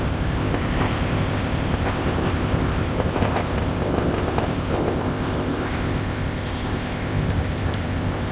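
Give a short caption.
Loud, steady wind rushing over the microphone, with a faint steady hum beneath it.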